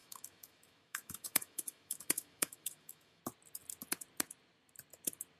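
Typing on a computer keyboard: irregular bursts of keystrokes, including tab presses for shell completion. There are brief pauses about half a second in and again near the end.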